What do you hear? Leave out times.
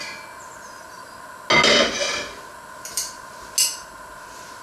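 Cutlery and dishes clinking and clattering as they are handled.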